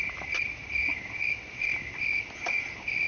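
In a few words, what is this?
cricket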